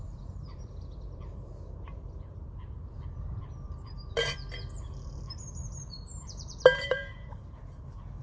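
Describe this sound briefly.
Flair bartending bottle and metal shaker tin clinking against each other as they are caught and stalled.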